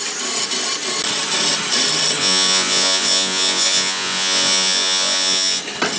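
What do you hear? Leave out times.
Wood lathe with a turning tool rasping against the spinning wood, in several stretches that change abruptly from one to the next.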